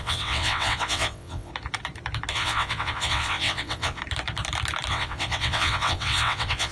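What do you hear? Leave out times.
Typing on a custom mechanical keyboard fitted with vintage Cherry MX Black linear switches (65 g): a dense, fast clatter of keystrokes with a few short pauses.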